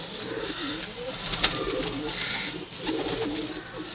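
Domestic pigeons cooing faintly, a low warbling coo in two bouts, the second starting about three seconds in.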